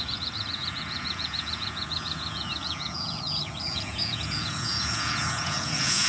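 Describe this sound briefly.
Electric ducted-fan RC jet in flight.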